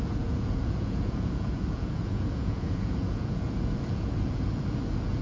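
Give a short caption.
Steady roar inside the cabin of a Boeing 737-700 in flight on approach: its CFM56 engines and the rushing airflow, with a thin steady hum running through it.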